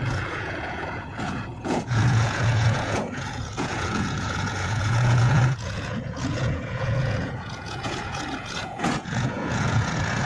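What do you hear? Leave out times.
Diesel engines of a JCB 3DX backhoe loader and a Mahindra 475 DI tractor running together as the loader works, with a steady whine and knocks and rattles now and then.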